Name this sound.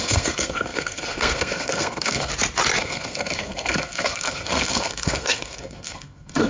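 plastic wrapper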